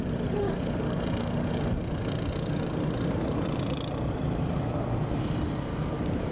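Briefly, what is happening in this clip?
Strong blizzard wind blowing across the microphone: a steady low rumble that doesn't let up.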